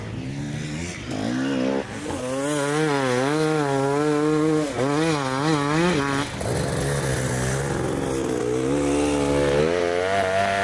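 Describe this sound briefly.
Enduro motorcycle engines revving hard under load, the pitch rising and falling quickly as the riders work the throttle, over a steadier lower engine drone.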